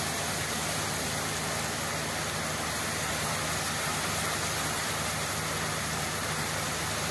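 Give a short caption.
Heavy rain pouring onto a paved street, a steady dense hiss of drops splashing on the wet road over a low steady hum.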